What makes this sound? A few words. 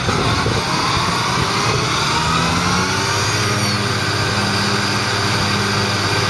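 tractor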